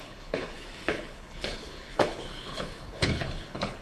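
Footsteps on a concrete parking-garage stair landing, an even walking pace of about two steps a second, with a slightly heavier step about three seconds in.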